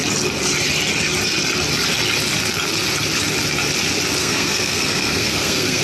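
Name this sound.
frying oil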